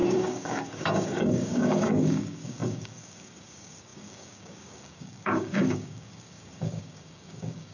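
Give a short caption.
Ringing metal clanks of a steel bar striking and levering against the rusted blade pan hub of a rotary mower, working the heat-soaked, rust-seized pan loose from the gearbox shaft.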